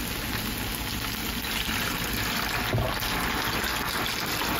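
Chicken stock being poured from a plastic bowl into a hot electric skillet over browned chicken pieces, a low steady splashing pour. There is a single knock about three seconds in.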